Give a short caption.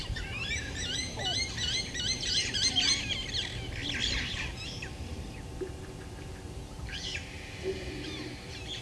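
A chorus of wild bushveld birds chirping and calling, overlapping throughout.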